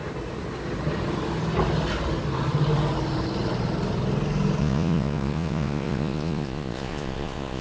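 A motor vehicle's engine passing on the street below: a low rumble that swells from about a second in, is loudest in the middle, and fades near the end.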